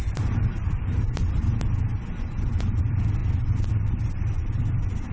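Steady low rumble of a car's engine and tyres on the road at motorway speed, heard inside the cabin, with a few faint sharp clicks.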